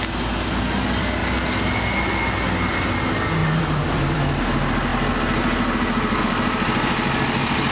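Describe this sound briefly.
Orion VII city bus's engine running as it pulls away from the stop.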